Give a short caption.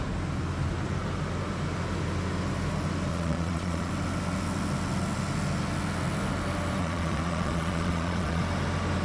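Case crawler dozer's diesel engine running steadily under load while the machine works the trail.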